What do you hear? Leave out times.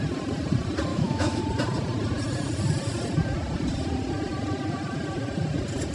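Steady diesel rumble of heavy machinery, a hydraulic excavator and dump trucks working sand.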